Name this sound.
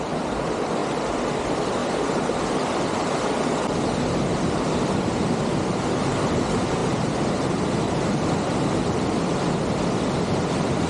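stream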